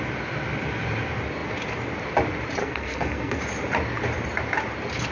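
A steel spoon stirring thin gram flour batter in a stainless steel bowl, with irregular clinks of the spoon against the bowl, the two sharpest about two and three and a half seconds in. A steady low hum runs underneath.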